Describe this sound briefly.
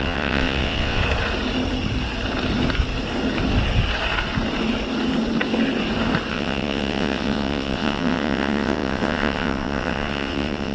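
Wind buffeting the microphone over the steady rolling noise of a mountain bike riding a dirt trail.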